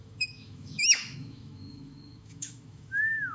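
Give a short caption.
Rose-ringed parakeets calling.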